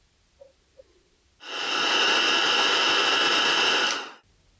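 Heat gun blowing for about two and a half seconds, a steady rush of hot air with a high whine from its fan, then switched off, shrinking heat-shrink tubing over the hall sensor wires.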